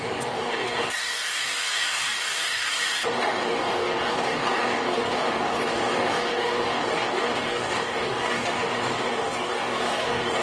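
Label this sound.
band saw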